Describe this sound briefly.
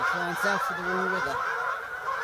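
A large flock of geese flying over in a skein, many birds honking at once in a dense, overlapping chorus that fades steadily as the flock moves away.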